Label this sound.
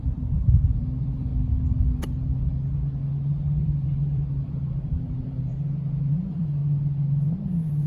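golf club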